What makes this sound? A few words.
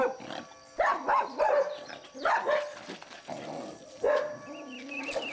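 dog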